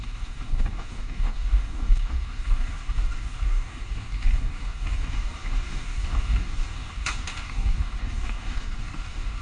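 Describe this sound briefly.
Rustling, clicks and knocks of a rider's jacket, gloves and gear rubbing and bumping close to a helmet-mounted camera, over an uneven low rumble.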